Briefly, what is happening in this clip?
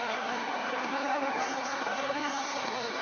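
Live youth basketball play in a large sports hall: the ball dribbling on the hardwood court, with players' and bench voices calling out throughout.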